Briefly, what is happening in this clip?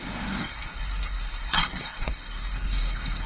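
Enduro dirt bike engine running on rough trail, its revs rising and falling in repeated bursts on and off the throttle, with a steady low rumble. About half a dozen sharp knocks and clatters, such as the chassis hitting bumps or stones striking, cut through it.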